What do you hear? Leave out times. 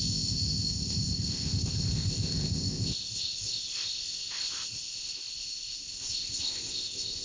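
Steady insect chorus of several high, even tones, with scattered rustles and small snaps of leaves and stems as fruit is picked by hand.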